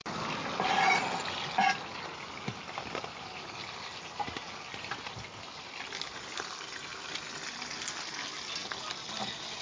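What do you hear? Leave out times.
Kitchen knife chopping onion and scallion on a plastic cutting board: irregular sharp taps of the blade striking the board, over a steady hiss.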